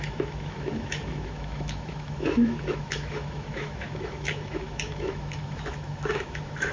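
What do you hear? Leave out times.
Close-up eating sounds: biting and chewing green beans, with crisp clicks and crunches at irregular intervals over a steady low hum.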